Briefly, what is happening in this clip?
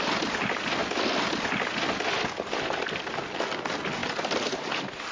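Dense crackling and rustling noise made of many tiny clicks, even and unbroken, without any tune or voice.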